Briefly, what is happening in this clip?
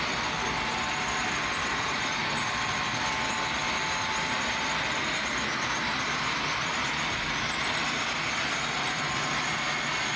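Model freight trains running around a layout: a steady running noise of the locomotive motors and the wheels rolling on the track, with faint steady whines.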